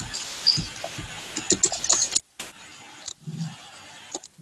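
Computer keyboard typing and mouse clicks: a quick run of keystrokes over the first two seconds or so, then a few fainter scattered clicks.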